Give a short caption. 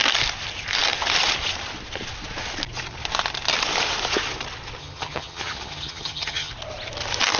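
Corn leaves rustling and brushing as corn is picked by hand, with several louder crackling bursts and sharp snaps of ears being broken off the stalks.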